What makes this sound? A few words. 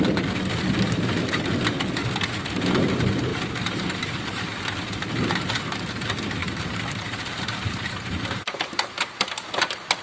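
thunderstorm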